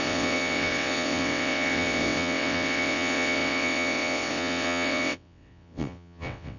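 Electric kitchen mixer motor running at a steady speed with a constant hum and whine, cut off abruptly about five and a half seconds in. Several light knocks and clatters follow.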